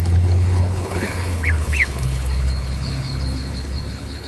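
Two short high peeps from a duckling about two seconds in, followed by faint high chirping, over a steady low rumble.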